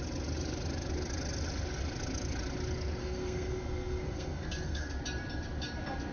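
MLW S-13u diesel switcher locomotive running with a low, steady rumble as it pulls boxcars. About four and a half seconds in, a bell starts ringing in a steady, even rhythm.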